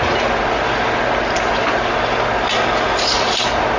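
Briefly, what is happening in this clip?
A few short scrapes and taps of a metal putty knife working wet clay on a tabletop, over a steady background hum.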